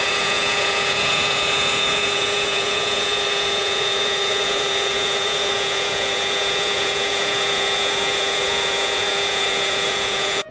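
Electric stand mixer running at a steady speed with a constant whine, its twin beaters mixing an egg into thick fruitcake batter. The motor sound cuts off near the end.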